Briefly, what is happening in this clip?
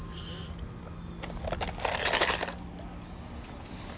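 Steady low motor drone with a few short scraping noises over it.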